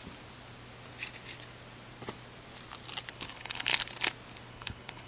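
Foil trading-card pack crinkling and tearing as gloved hands open it. Faint, with a few scattered crackles and then a quick cluster of them about three to four seconds in.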